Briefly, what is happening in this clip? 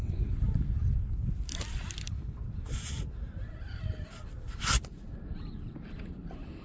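Wind rumbling on the microphone, with a few knocks and scrapes from rod and reel handling during the fight with a hooked fish.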